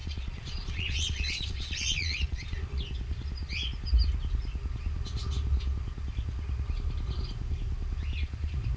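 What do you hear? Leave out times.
Canaries giving short chirping calls scattered throughout.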